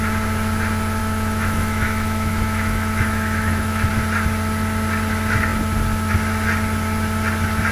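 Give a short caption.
Steady electrical hum made of several fixed tones.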